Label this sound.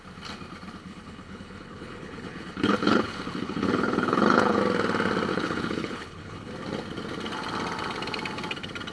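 motorcycle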